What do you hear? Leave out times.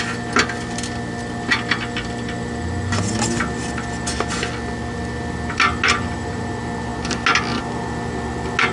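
Irregular sharp metallic clicks and clinks of a long M5 socket wrench seating on and turning the hex nut of a speaker binding post on a metal chassis, about a dozen in all.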